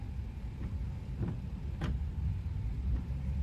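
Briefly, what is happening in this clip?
Car driving on a wet road in the rain: a steady low rumble of engine and tyres.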